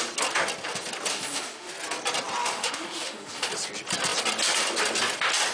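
Foosball play on a Bonzini table: the ball is struck by the player figures and the rods knock, giving irregular sharp knocks over a continuous rattle. The loudest knocks come right at the start and in the last two seconds.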